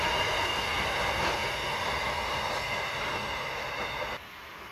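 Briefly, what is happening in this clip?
Container wagons of an intermodal freight train rolling over a railway bridge.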